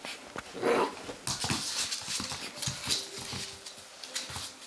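English bull terrier puppy barking once about a second in, then its claws clicking and paws thudding on a wooden floor as it jumps down and scampers about.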